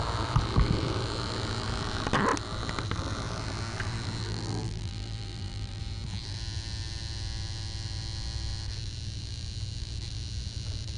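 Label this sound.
electrical hum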